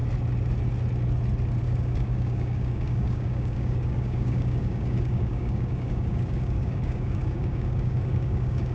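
Steady engine and road drone heard from inside a vehicle cruising on a highway, a constant low hum under even road noise.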